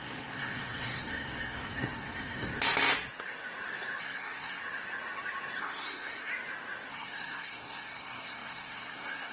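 Crickets chirping steadily in the background, in an even pulsing rhythm. A single sharp knock comes about three seconds in and is the loudest sound.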